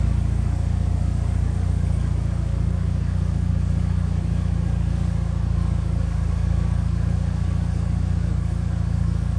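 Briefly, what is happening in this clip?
Mitsubishi Lancer Evolution VIII MR's turbocharged four-cylinder, a G-Force complete engine, idling steadily.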